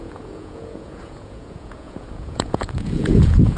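Handling noise on a handheld camera: a few sharp clicks and knocks, then a louder low rumble with heavy thumps that cuts off suddenly at the end.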